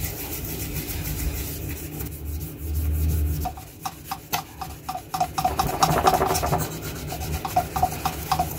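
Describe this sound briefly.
A cloth pad rubbed quickly back and forth over a steel scissor blade, polishing it: a fast, fine scrubbing.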